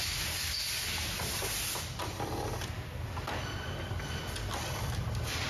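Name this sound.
cordless drill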